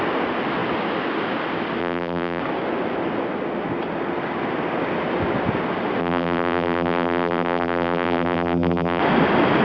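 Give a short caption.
Jet airliner taking off and climbing away overhead.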